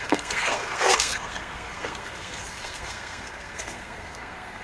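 A few brief rustling noises in the first second and a half, then a quiet outdoor background with a few faint bird chirps.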